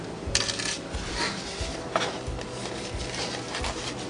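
Paper and sticker sheets being handled and shuffled by hand: a short rustle about half a second in, then a few fainter rustles.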